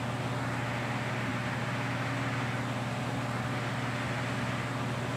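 Steady low hum with an even hiss of background room noise, unchanging throughout.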